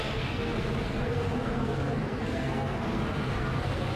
Altstadt, Düsseldorf, Deutschland - Düsseldorf, art academy, first floor
Inside the classical building of the Düsseldorf art academy in the hallway of the first floor. The sound of steps, voices and transportation reverbing from the long and high stone walls.
This recording is part of the exhibition project - sonic states
soundmap nrw - topographic field recordings, social ambiences and art places